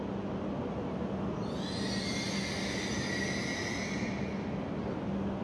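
E6 series Akita Shinkansen train creeping up to couple, its wheels and brakes letting out a squeal of several high tones for about two and a half seconds, starting just under two seconds in, over a steady station rumble and low hum.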